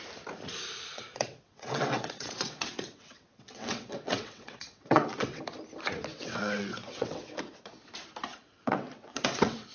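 A knife slitting the packing tape on a small cardboard box and the flaps being pulled open: irregular bursts of scratching, tearing and rustling cardboard.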